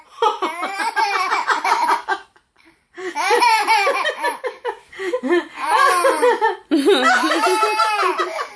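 A toddler laughing hard in repeated bouts of belly laughter, with a short pause about two and a half seconds in.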